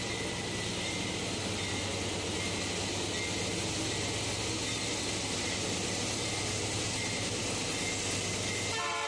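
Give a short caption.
Diesel-electric freight locomotive approaching and passing at close range.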